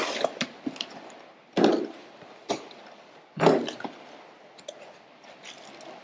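Cardboard box flaps and packing material crinkling and scraping as a small box is unpacked by hand. Three louder rustles come at the start, about one and a half seconds in and about three and a half seconds in, with scattered small clicks and taps between them.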